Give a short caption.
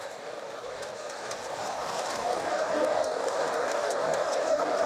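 Gauge 1 model goods train of loaded coal wagons rolling past on garden track: a steady rumble of wheels on rail with many small clicks from the wheels over the rail joints.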